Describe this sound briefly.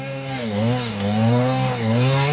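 Small two-stroke chainsaw cutting into the base of a standing tree trunk during felling. Its engine pitch drops and recovers several times as the chain bogs in the cut.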